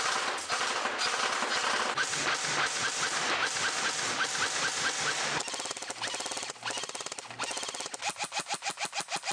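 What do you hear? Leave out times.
A run of different airsoft guns firing in quick succession. It opens with a single sharp shot from a 40mm airsoft grenade launcher pistol throwing a spray of BBs. After a brief lull come long strings of rapid full-auto fire from airsoft rifles, changing character several times.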